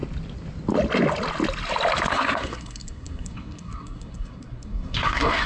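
Water splashing in two bursts, a longer one about half a second in and a shorter one near the end, from a hooked bass thrashing at the surface while it is played on a bent spinning rod.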